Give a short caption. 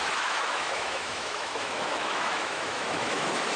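Ocean surf.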